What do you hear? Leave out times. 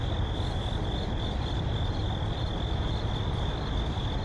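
Steady chorus of crickets trilling over a low rumble.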